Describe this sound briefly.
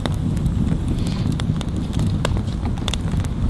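Open wood fire crackling, with irregular sharp snaps and pops over a steady low rumble.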